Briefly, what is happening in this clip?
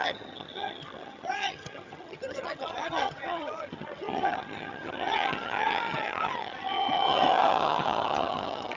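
Footballers shouting and calling to each other across the pitch, with occasional ball kicks.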